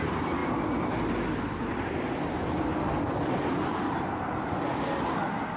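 Road traffic going by: a steady noise of passing vehicles that eases off near the end.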